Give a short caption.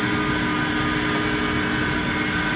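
Wide-belt sanding machine running steadily as stainless steel fence panels feed through it.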